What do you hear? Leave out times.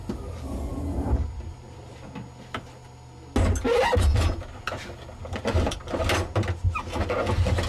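Gear being loaded into a car's boot: irregular knocks, thumps and metallic rattles in several bunches.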